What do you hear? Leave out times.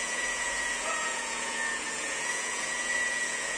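Electric rotary car polisher running steadily with its pad pressed on car paint, buffing polishing compound. It gives a continuous high motor whine that wavers slightly in pitch as the load on the pad changes.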